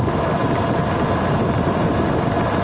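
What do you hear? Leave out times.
Sur-Ron X electric dirt bike's motor and drivetrain whining as it pulls away.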